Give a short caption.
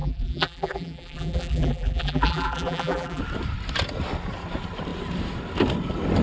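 Sharp knocks and clunks as the bow trolling motor of a bass boat is stowed.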